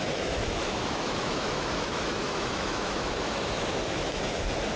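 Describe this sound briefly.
Steady rushing of a mountain stream's flowing water, an even hiss that does not change.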